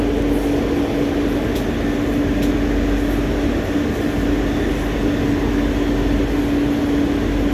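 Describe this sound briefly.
Madrid Metro train running through a tunnel, heard from inside the passenger car: a continuous rumble of the moving train with a steady hum.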